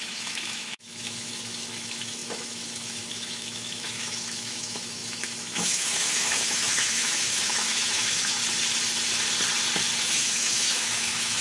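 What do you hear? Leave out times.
Salmon fillets sizzling as they pan-fry in oil in a frying pan.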